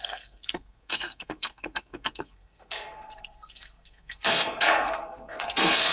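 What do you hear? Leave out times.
Thick gelatinized corn mash being stirred in a pot.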